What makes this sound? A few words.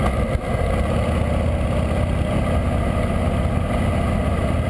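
motorcycle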